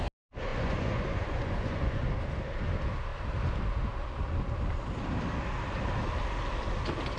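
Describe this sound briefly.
Riding noise of a gravel bike heard from a handlebar-mounted camera.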